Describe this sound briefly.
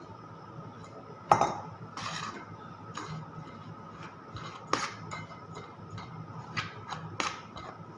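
Metal spoon stirring and scraping damp powdered red poha in a stainless steel bowl, with scattered clinks of the spoon against the bowl.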